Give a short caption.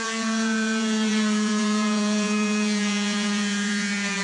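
A high-speed oscillating multi-tool cutting fiberglass.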